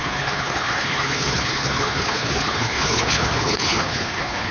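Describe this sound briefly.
A passenger train passing close by a station platform.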